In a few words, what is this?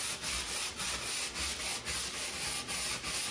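scrub brush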